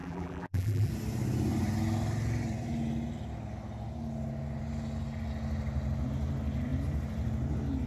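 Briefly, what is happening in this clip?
Classic cars and hot rods driving off one after another, their engines revving up and pulling through the gears.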